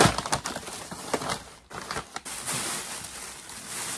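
A brown paper mailer and a plastic garment bag rustling and crinkling as a parcel is opened. A dense burst of paper crackling comes in the first half second, followed by scattered crinkles and a steadier plastic rustle near the end.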